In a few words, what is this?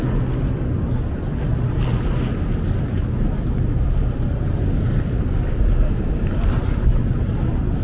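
wind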